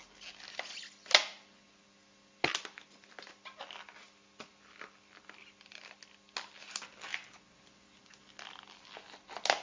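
Blue nitrile gloves being stretched over the rims of plastic cups of paint to seal them: irregular rubbery rustling with sharp clicks from the glove and cup handling. The loudest clicks come about one and a half and two and a half seconds in and again near the end.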